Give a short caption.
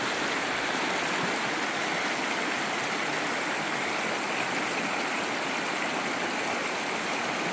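Shallow, rocky river flowing fast over stones and riffles: a steady rush of water.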